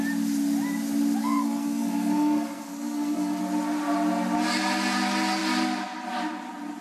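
Steam whistle of AD60 class Beyer-Garratt locomotive 6029 sounding one long, steady multi-note blast lasting about eight seconds, with steam hissing. Bursts of hiss come through around the middle and just before the whistle stops.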